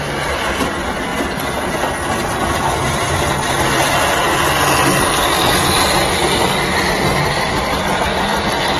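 OO gauge model train running along the track, with a steady whirr and the rattle of wheels on the rails, growing a little louder near the middle.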